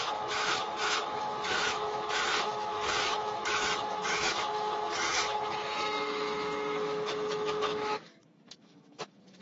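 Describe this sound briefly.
Drill press running with a large Forstner bit boring into plywood.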